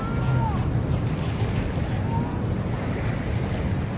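Wind on the microphone and small river waves washing onto a sandy shore, over a steady low hum. A thin whistled note is held in the first second and drops in pitch as it ends, and a shorter one comes about two seconds in.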